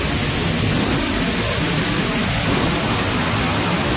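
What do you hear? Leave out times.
Boeing C-17 Globemaster III's turbofan engines and slipstream heard from inside the cargo bay with the paratroop door open: a loud, steady roar and rushing hiss with a thin high whine.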